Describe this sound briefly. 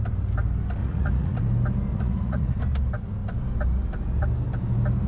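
Cab interior of a DAF truck on the move: its diesel engine and road rumble run steadily.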